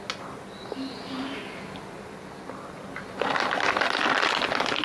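A plastic snack packet crinkling as it is handled, a dense run of crackles starting about three and a half seconds in and lasting to the end.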